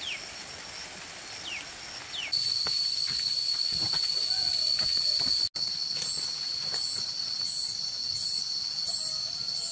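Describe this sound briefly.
Insects, such as cicadas or crickets, keeping up a steady high-pitched drone that shifts abruptly a few times.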